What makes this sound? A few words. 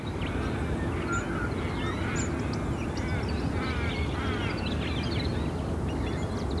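birds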